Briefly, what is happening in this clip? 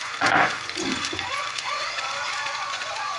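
A thick slice of salami frying in oil in a nonstick pan, sizzling faintly.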